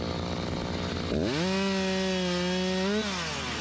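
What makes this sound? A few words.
chainsaw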